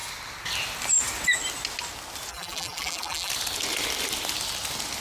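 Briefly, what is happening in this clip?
Outdoor woodland ambience.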